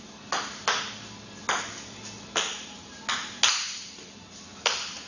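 Ping-pong ball struck back and forth in a table tennis rally: about eight sharp clicks off the table and paddles, some in quick pairs.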